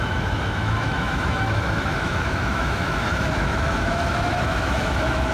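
Keihin-Tōhoku Line E233-series electric commuter train running along an elevated viaduct: a steady low rumble with whining tones from its traction motors, over city street noise.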